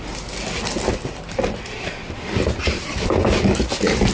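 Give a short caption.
Cardboard laptop-box packaging, with its moulded pulp tray and a plastic-wrapped part, being handled.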